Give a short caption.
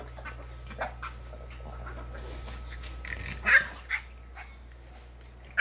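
Two French bulldogs, an adult and a puppy, playing through the bars of a wire pen: scattered short barks and yips with some growling.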